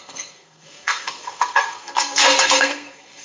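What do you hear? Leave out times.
A flat metal plate and bolts being handled and fitted together, with bursts of clinking, clattering and scraping against a concrete floor and quiet gaps between.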